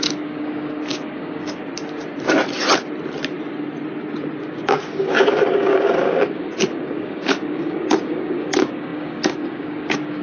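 Thin, jiggly clear-glue slime pressed and poked by fingertips, giving sharp clicks and pops as trapped air bubbles burst. There are two longer runs of crackling, about two and a half seconds in and again around five to six seconds in, over a faint steady hum.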